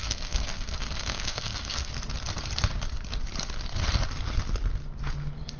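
Metallic anti-static shielding bag crinkling and crackling as it is pulled open by hand and a PCIe card is slid out of it, with many sharp crackles.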